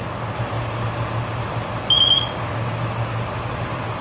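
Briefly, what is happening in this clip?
FrSky Taranis radio transmitter beeping in bind mode.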